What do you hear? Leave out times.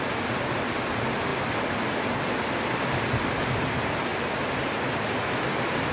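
Heavy rain falling steadily, a dense even hiss with no break.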